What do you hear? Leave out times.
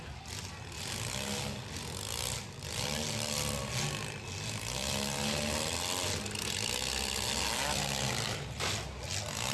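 Compact demolition derby cars' engines revving hard, the pitch repeatedly climbing and dropping as they accelerate and push against each other in the dirt.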